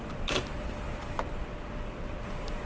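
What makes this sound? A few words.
computer click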